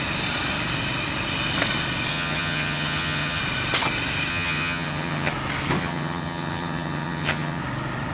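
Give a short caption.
Automatic palletizing machinery running: a steady mechanical hum with several high whining tones, broken by occasional sharp clicks and knocks as the overhead gripper handles the metal paint pails.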